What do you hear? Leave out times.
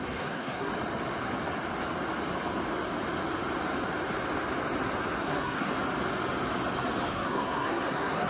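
An 8060 combine harvester running while it harvests rice: a steady engine drone under the dense whirr of its threshing machinery.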